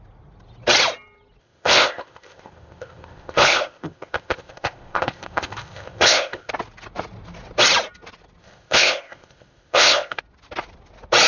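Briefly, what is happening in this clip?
Wooden boards knocking as they are handled and set down on a miter saw's table.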